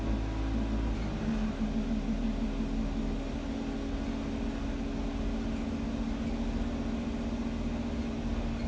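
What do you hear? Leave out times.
Alexander Dennis Enviro200 single-deck bus's diesel engine, heard from inside the passenger saloon while the bus is under way, running steadily.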